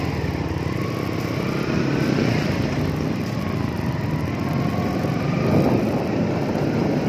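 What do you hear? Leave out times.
Loud wind roaring over a camera hung on the rear licence-plate holder of a 2019 Yamaha R15 at speed.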